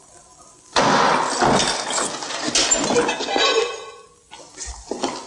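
Heavy metal prison cell door being unbolted and swung open: a sudden loud clank about half a second in, then clattering and a ringing metal squeal that dies away over about three seconds. A few fainter knocks, like footsteps, follow near the end.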